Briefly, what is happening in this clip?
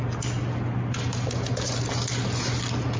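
Small terrier sniffing at metal outlet plates on a wall, searching for a hidden scent, with short clicks and light metallic jingles.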